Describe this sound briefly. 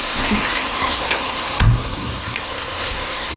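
Potato chips deep-frying in hot oil: a steady sizzle with scattered pops.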